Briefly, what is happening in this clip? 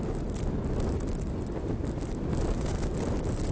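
Wind noise buffeting the microphone of a bike-mounted action camera as a mountain bike rides a rough, rutted dirt track, with many small knocks and jolts from the bumpy ground.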